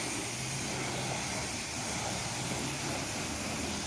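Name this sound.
pressure washer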